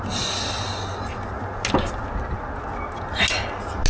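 Rubber spark plug boots on HT leads being handled and pushed down onto the plugs. There are two small clicks, about two seconds in and near the end, with faint rubbing between them, over a low steady rumble.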